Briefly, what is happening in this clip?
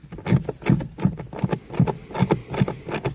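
Small socket ratchet tightening the 5 mm bolt that holds a car's heater blower resistor.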